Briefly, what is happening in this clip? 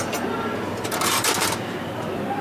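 Metal cutlery clinking onto a steel cafeteria tray on the tray rail, in a run of about eight separate clinks and clatters with gaps between.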